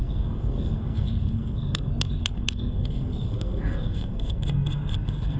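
Candy wrapper crinkling in the fingers, with a few sharp crackles about one and a half to two and a half seconds in and more near the end. A bird chirps repeatedly in the background, about twice a second, over a low steady rumble.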